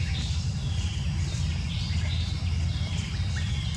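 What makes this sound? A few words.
bird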